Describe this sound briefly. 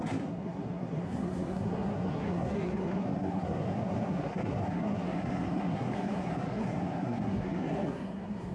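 An SMRT C151 metro train standing at the platform, its steady equipment and ventilation hum running throughout.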